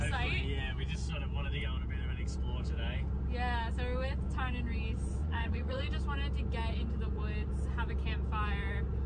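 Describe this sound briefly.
Steady engine and road rumble inside a moving campervan's cabin, running under talking.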